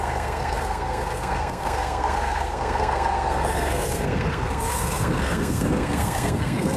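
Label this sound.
tractor engine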